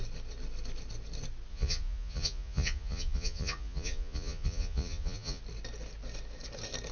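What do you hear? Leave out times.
Close-up hand work on a wristwatch: irregular small clicks, light scrapes and metallic clinks of tools and small watch parts.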